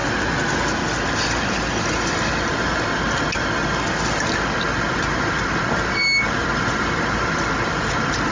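Steady low hum inside a car, with a few small clicks and a person drinking from a water bottle in the later part.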